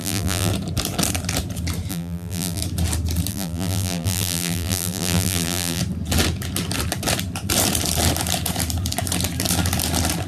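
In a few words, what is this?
plastic packaging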